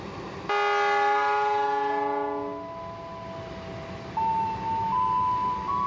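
Diesel locomotive horn sounding a loud chord about half a second in, lasting about two seconds, as the train runs through the station. After it, quieter held tones step up and down in pitch over the rumble of the passing train.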